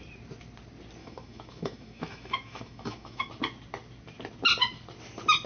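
Squeaker in a plush watermelon dog toy squeaking in short squeaks as a small dog chews it, faint at first, with the two loudest squeaks near the end.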